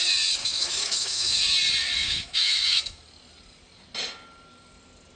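Angle grinder grinding the edge of a steel plate: a loud, harsh hiss that breaks off briefly and then stops about two and a half seconds in. A single sharp metallic knock follows about a second later, with a short faint ring.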